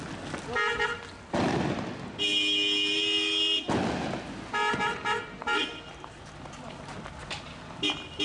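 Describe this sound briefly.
Vehicle horn honking: a few short blasts.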